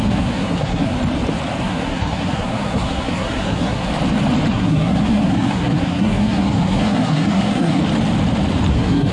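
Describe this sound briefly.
Stream water rushing steadily, a loud, even wash of noise with a deep low end.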